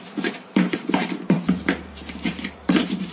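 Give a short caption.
Ulekan pestle pounding and grinding sambal in a cobek mortar.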